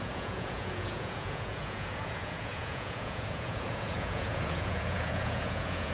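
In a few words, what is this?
traffic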